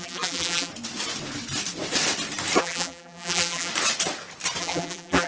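Wrapping paper rustling and tearing in uneven bursts as a child unwraps a boxed gift, with a few sharp knocks from the box being handled.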